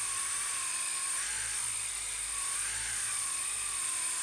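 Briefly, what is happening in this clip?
8-inch orbital sander running continuously with 40-grit paper, sanding down short-strand fibreglass-reinforced body filler on sheet metal. A steady loud hiss with a motor pitch that wavers slightly as the pad is worked over the panel.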